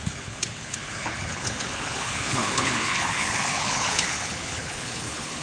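A car passing by on the street, its noise swelling and then fading over a couple of seconds, with a few light clicks.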